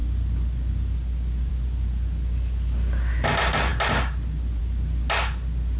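A quick cluster of three or four light clicks and knocks a little after three seconds in, then one more near the end, as a plastic blush compact is handled and put down.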